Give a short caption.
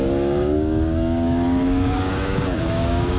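Aprilia Tuono V4 1100's 65-degree V4 engine ridden hard on track, heard from on board over steady wind rush.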